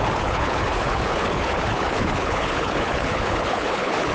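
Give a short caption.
Steady rush of flowing water running through a shallow muddy channel.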